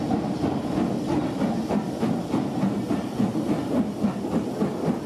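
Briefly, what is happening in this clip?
BR Fairburn 2-6-4 tank steam locomotive 42073 running past close by at low speed, steam hissing.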